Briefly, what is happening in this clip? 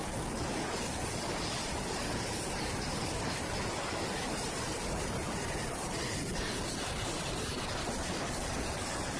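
High-pressure steam jet from a JNX-36 steam cleaner's lance hissing loudly and steadily as it blasts onto an engine cylinder head.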